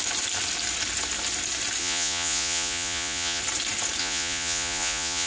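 Cornmeal-breaded yellow squash frying in hot oil in a cast-iron skillet, a steady sizzle with a few faint clicks.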